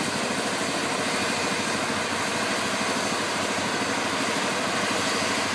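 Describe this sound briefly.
Seismic vibrator trucks' diesel engines running loudly under a strong high hiss.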